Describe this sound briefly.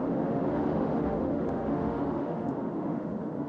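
Open-top car driving at steady speed, its engine running evenly under a constant rush of wind.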